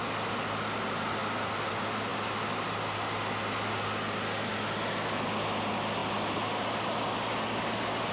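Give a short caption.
Cessna 152's four-cylinder Lycoming O-235 engine and propeller droning steadily, heard inside the cockpit with wind noise, through the final approach and landing.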